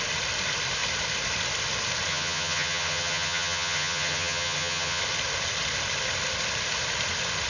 新板都會公園, Banqiao Dist., New Taipei City - Fountain
Fountain, Traffic Sound
Zoom H4n +Rode NT4
Banqiao District, New Taipei City, Taiwan, 29 November